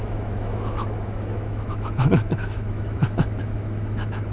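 Subway car running noise, a steady low hum and rumble, with a man's short chuckle about two seconds in and again near three and a half seconds, plus a few light clicks.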